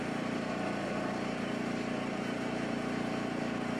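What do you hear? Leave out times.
A machine running steadily with an even, humming drone.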